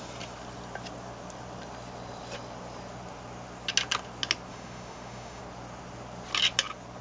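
Light clicks and rattles of a circuit board and its metal chassis being handled and wiggled to free the board, with a flurry of clicks about four seconds in and another near the end. A low steady hum runs underneath.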